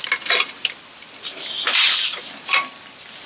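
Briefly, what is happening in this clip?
Hands working an engine wiring harness free of its clamps among the hoses: scattered clicks and knocks.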